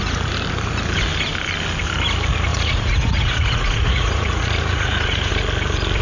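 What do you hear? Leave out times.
Outdoor rural ambience: a steady low rumble of wind on the microphone with faint scattered high chirps.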